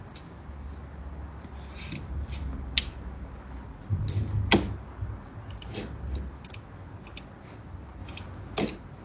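A few faint, scattered clicks from a computer mouse. The clearest comes about four seconds in and another near the end, over a faint low hum.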